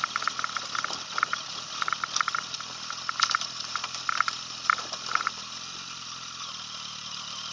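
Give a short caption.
Sport motorcycle engine heard close up.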